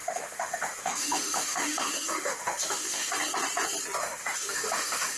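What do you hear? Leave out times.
Kitchen tap running hot water into a plastic container while a whisk clicks and scrapes against its sides.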